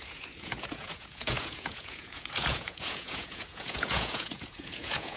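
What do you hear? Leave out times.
Hands rummaging in dry leaf litter and twigs while picking mushrooms off a rotting log: faint crackling and rustling.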